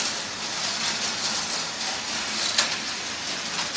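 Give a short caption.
LEGO roller coaster model running as it should: a steady mechanical rattle of the lift chain and of the train rolling along the plastic track.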